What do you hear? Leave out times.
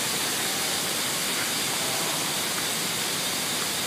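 Steady rushing of a valley stream, fading slowly.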